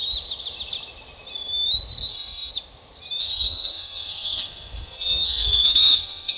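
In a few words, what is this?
bald eagle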